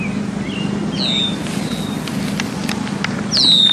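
A bird calls twice with a short whistle that drops in pitch and then holds, about a second in and again near the end, with a few fainter chirps in between. A faint steady background hum runs underneath.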